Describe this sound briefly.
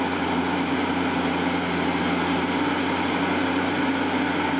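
Komatsu PC200 hydraulic excavator's diesel engine running steadily under working load as the excavator digs and swings through dumped garbage, its tones growing and fading as the arm moves, with a few faint knocks.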